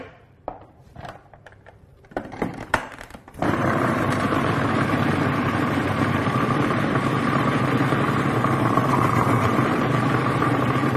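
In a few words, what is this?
food processor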